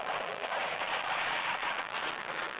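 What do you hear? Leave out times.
The twin General Electric J79 turbojets of an F-4 Phantom at takeoff power as the fighter lifts off and climbs away: a loud, steady rushing jet noise.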